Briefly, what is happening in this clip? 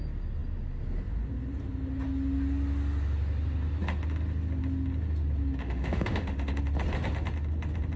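Double-decker bus engine running steadily while stopped.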